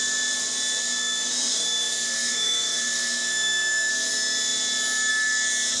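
Bacci Artist six-axis CNC router's high-speed spindle running while machining wooden parts: a steady high-pitched whine over a loud hiss.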